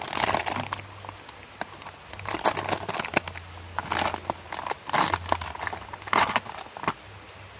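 Metallized anti-static plastic bag crinkling and rustling in the hands as it is pulled open, in irregular bursts.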